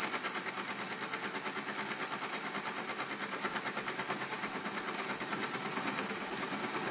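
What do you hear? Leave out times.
Metal lathe turning a steel part while the cutting tool takes a cut.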